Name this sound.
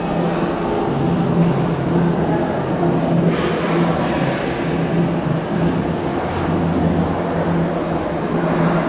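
temple bell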